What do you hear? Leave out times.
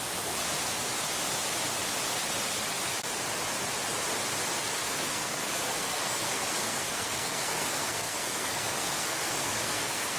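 Steady rushing of the Bigăr waterfall.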